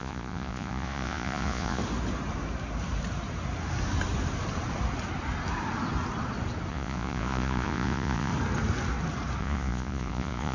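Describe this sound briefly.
Road traffic on a city street.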